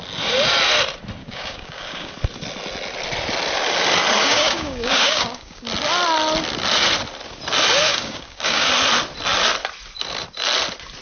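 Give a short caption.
Electric RC snowmobile's brushless motor whining as it is driven, revving up and down in short spurts again and again.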